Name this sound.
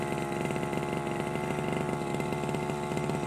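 brush cutter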